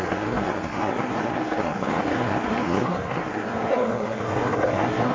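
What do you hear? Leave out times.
Parrot Disco fixed-wing drone's electric pusher motor and propeller whining in fast flight, over a rush of air, heard close from the drone's onboard camera.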